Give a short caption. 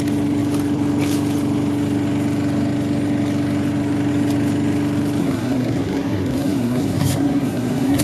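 Petrol lawn mower engine running at a steady speed.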